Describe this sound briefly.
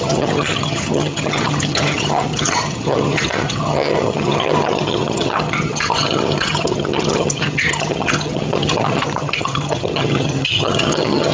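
Close-miked eating sounds of a person eating rice and chicken curry by hand: chewing and wet mouth smacks, mixed with fingers squishing rice on the plate, many small irregular clicks throughout.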